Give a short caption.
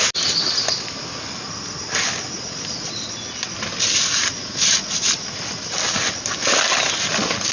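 Rustling and swishing of large leaves and stalks, with sharp snaps and knocks, as giant taro plants are handled and pulled.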